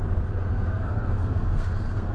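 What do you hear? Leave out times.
Scania K320IB bus running steadily on the road: an even low engine drone with road noise, and a few faint clicks or rattles now and then.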